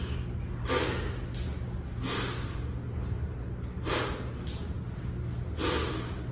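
A man's sharp, forceful breaths out, five of them about one and a half seconds apart, one with each rep of a single-arm kettlebell clean, over a low steady hum.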